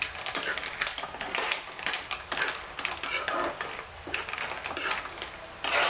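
A metal spoon stirring mussels in an aluminium wok: irregular clinks and scrapes of spoon on pan and shells clattering against each other, over a light sizzle of melted butter. A louder clatter comes about five and a half seconds in.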